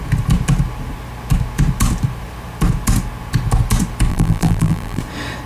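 Typing on a computer keyboard: irregular keystroke clicks in short runs, with brief pauses between them.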